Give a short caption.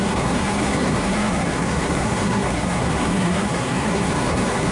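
Diesel engines of parked fire apparatus running at idle close by, a loud, steady drone with faint voices under it.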